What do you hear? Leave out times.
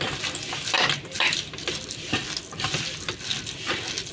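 A hand mixing and squeezing a wet fish roe, onion and flour batter in a stainless steel bowl: irregular squelches with clinks and scrapes of fingers against the metal.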